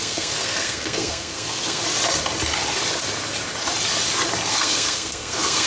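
Wooden spatula stirring hot, thickening soap in a stainless steel pot, faint sloshing and scraping with a few light knocks against the pot. The soap is being stirred on high heat with salt while it separates and starts to curdle.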